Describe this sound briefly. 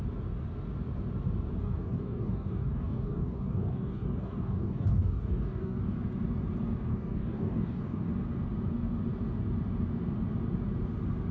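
Steady road and engine noise inside a moving car's cabin at highway speed.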